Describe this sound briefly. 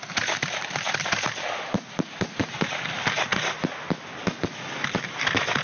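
Fireworks display: a dense run of bangs and crackling from bursting shells.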